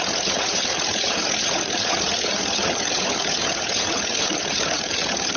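Steady, rapid mechanical clicking, several clicks a second, over a constant high hiss.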